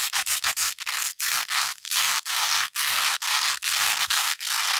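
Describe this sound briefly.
Velcro hook tape scraped rapidly back and forth against loop material in quick, regular strokes.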